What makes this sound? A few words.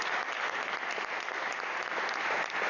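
applause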